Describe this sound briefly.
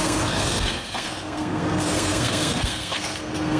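Enlarged B600 paper bowl forming machine running steadily while making 220 mm paper buckets.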